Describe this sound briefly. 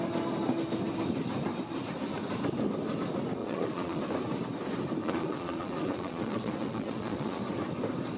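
Steam locomotive running along the line, heard close behind the engine: steady rail clatter from the wheels mixed with the engine's exhaust.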